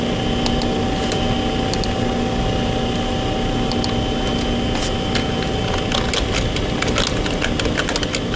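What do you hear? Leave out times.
Steady electrical hum of a few held tones.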